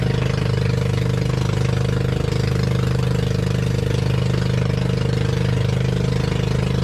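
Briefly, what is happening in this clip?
Small fishing boat's engine running steadily while under way, with wind and water hissing against the hull.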